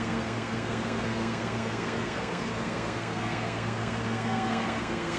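Steady hum of a standing New York City subway train, its air conditioning and onboard equipment running, with a low electrical drone under an even hiss. A faint higher tone joins near the end.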